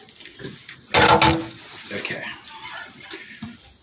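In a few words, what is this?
hiss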